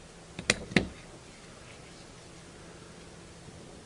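Hand-held hole punch squeezed through the paper mask: two sharp clicks about a quarter second apart, about half a second in, then faint room tone.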